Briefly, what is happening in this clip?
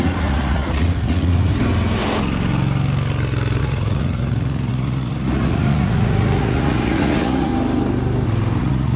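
Argo amphibious ATV's engine running as the machine drives, its pitch rising and falling with the throttle.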